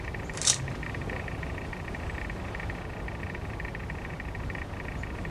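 A cloth rubbing along a carbon-fibre hockey stick shaft, wiping excess epoxy off the repair joint. There is one brief, louder swish about half a second in. Under it runs a faint, steady, high-pitched rapid trill.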